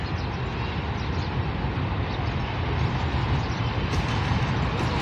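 Low rumble of a distant GEU-40 diesel-electric locomotive approaching, growing slowly louder.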